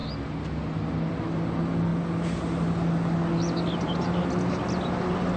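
Single-decker bus's diesel engine running with a steady hum, cutting in abruptly just after the start, with birds chirping in the background.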